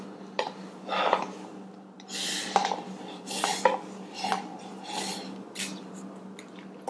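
Wooden chopsticks scraping and clicking against a paper instant-noodle cup held to the mouth, with a few short slurps as the last fire noodles are pushed in.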